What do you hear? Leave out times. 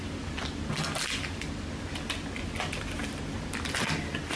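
Small plastic-wrapped items being handled and unwrapped: scattered crinkles, rustles and light clicks.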